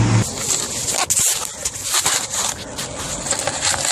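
Paper rustling as it is handled, with scattered light clicks and taps.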